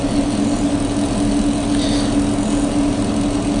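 A steady low hum with faint background hiss and no other events.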